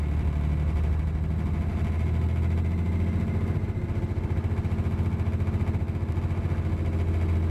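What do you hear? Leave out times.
Diesel train engine heard from inside the carriage as the train pulls away from the station.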